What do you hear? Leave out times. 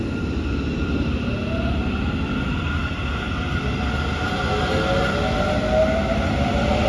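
Seibu 30000 series electric commuter train pulling away from a station. Its motor whine rises in several pitches at once as it gathers speed, and it gets louder throughout.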